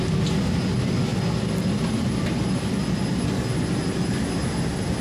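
Steady low rumble and hum of a parked Sukhoi Superjet 100's running systems, heard inside the cabin, with a faint high whine and a few faint ticks.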